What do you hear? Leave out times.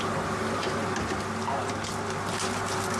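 Oil sizzling and crackling in a deep fryer as onion bhajis fry.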